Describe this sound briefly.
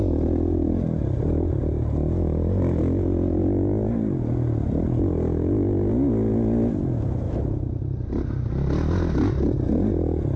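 Husqvarna FC450 single-cylinder four-stroke dirt bike engine running hard under load on a trail ride, the engine note rising and falling as the throttle is worked.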